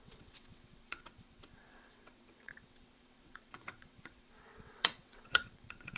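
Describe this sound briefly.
Scattered small metal clicks and scrapes as a spring-loaded cap is fitted by hand into the body of a super spacer indexing fixture, over a steady electrical hum.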